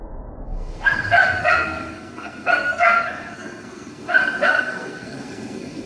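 A small dog barking in sharp, high-pitched yips, about eight barks in three quick bunches.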